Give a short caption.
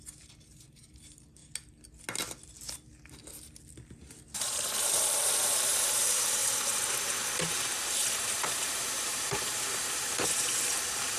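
Rusty die-cast metal model truck parts handled in gloved hands.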